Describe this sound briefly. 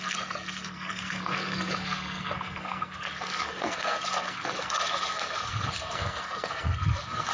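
Shallow water trickling and gurgling steadily.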